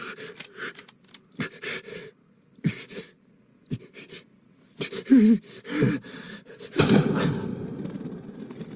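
A voice making short wordless gasps and groans, in bursts a second or so apart. About seven seconds in, a sudden loud rush of noise starts and slowly fades.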